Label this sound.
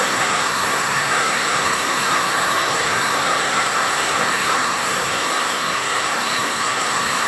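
heat gun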